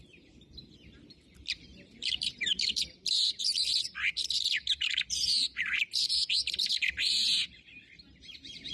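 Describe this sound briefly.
Caged songbird singing long runs of fast, high, varied chirps and trills, broken by short pauses.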